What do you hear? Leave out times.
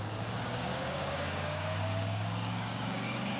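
Classic cars and pickups driving past on a road, engines and tyres running.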